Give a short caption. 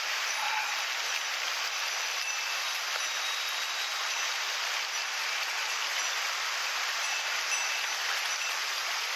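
Shallow mountain stream rushing over a cobble bed.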